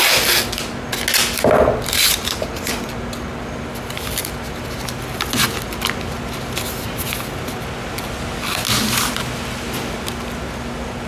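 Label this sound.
masking tape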